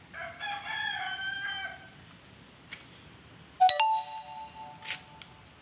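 A rooster crows once, a call of just under two seconds that falls slightly at the end. About four seconds in, a sharp strike rings on with steady tones for about a second.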